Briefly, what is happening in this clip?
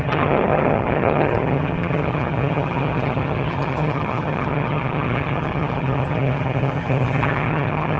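Cat 390F excavator's C18 diesel engine running steadily under load while its hydraulic demolition crusher grinds and breaks reinforced concrete. Crunching rubble with several sharp cracks of breaking concrete.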